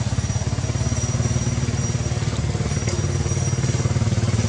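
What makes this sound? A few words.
motorcycle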